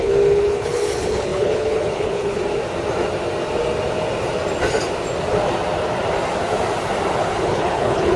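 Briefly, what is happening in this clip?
Keikyu electric train running, heard from the front cab.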